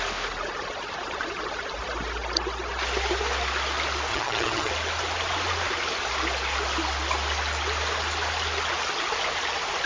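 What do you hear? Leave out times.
Woodland stream running steadily, with a low rumble coming and going at times.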